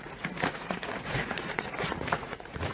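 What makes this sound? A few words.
packing paper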